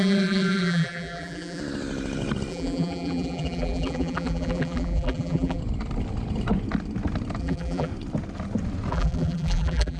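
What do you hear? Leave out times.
Two-stroke chainsaw cutting through a tree trunk at full throttle, its pitch dipping and recovering as the bar bogs in the cut.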